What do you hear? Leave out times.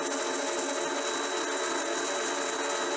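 Chinese-design mini metal lathe running under power, its motor and gear train turning a brass workpiece in the chuck during a light cut, with a steady high whine over a lower hum.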